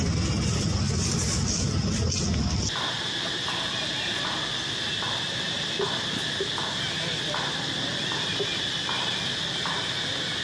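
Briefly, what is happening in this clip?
Insects droning steadily in a high, even note.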